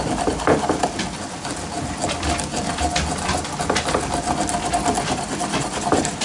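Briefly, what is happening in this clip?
Pots and metal kitchen utensils clinking and knocking.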